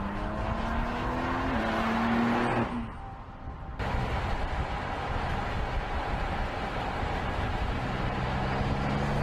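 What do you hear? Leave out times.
A 2022 BMW X4 M's twin-turbo inline-six running as the SUV drives along, over steady road and tyre noise.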